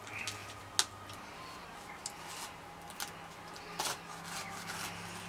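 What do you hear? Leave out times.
Kitchen knife cutting into a durian's spiky husk and the rind being pried apart, a run of scrapes and sharp cracks.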